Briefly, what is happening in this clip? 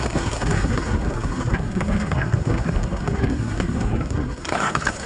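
Wind buffeting the microphone on the open deck of a sailing yacht at sea: a steady, loud low rumble with a few light knocks.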